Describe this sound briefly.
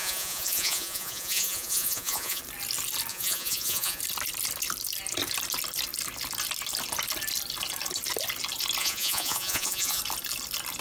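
Chicken stock poured into a hot pot over sautéed chicken, pasta and vegetables.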